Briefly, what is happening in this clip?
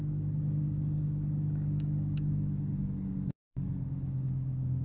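Lamborghini Huracán EVO's V10 engine idling steadily, heard from inside the cabin, with a few faint clicks.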